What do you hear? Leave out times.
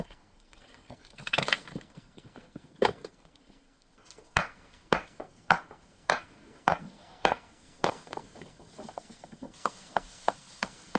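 Sharp hand-tool blows on stone as a dry stone wall is laid, knocking stones into place and trimming them.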